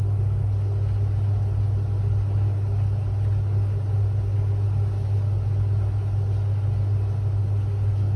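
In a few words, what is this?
washing machine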